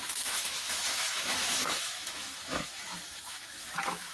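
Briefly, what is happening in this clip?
An Asian elephant pushing and foraging through dense jungle undergrowth: leaves rustle and twigs crackle and snap irregularly.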